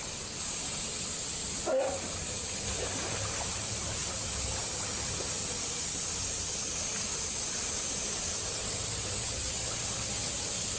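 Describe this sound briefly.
Steady rush and splash of pool water close to the surface.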